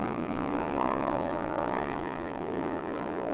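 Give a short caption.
Jet roar from a formation of display jets passing low overhead.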